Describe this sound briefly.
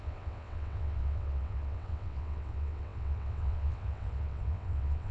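Gusty storm wind buffeting the microphone: a low, unsteady rumble that swells and dips.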